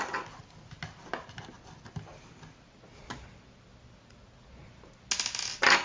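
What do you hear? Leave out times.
Hands working a black metal avionics case and its top cover: scattered sharp clicks, taps and short metallic scrapes.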